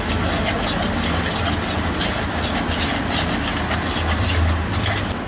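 Miniature metal spoon stirring thick cake batter in a tiny steel bowl: a run of quick scratchy scrapes and clicks against the metal, which die away about four and a half seconds in. A low steady hum lies underneath.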